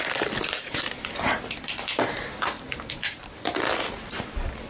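Crinkly wrapper of an individually packaged jujube sponge cake crackling and rustling as it is torn open and peeled back off the cake. The crackles come thick at first, with a few sharper, louder ones in the middle.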